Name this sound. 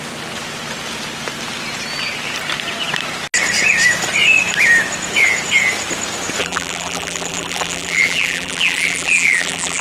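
rain and birds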